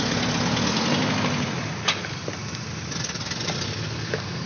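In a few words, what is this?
vehicle engine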